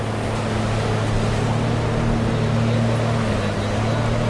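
A boat engine running steadily at a low hum, with surf washing in the background.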